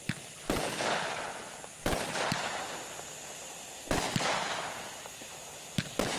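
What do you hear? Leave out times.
A Brothers Pyrotechnics 'Luck O' the Irish' 12-shot multi-shot aerial fireworks cake firing.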